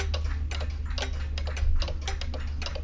clockmaker, gosposka ulica, maribor - measuring time
working space of the clock master Jože Vidovič, old clocks